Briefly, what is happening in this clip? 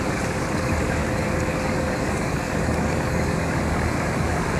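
A small boat's engine running steadily at low speed, a low even hum under wind and water noise.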